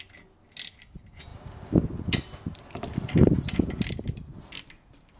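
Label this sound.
ratchet wrench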